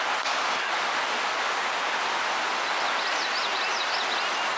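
A single sharp crack of a cricket bat striking the ball, under half a second in, over quiet outdoor ambience; faint bird chirps follow a few seconds later.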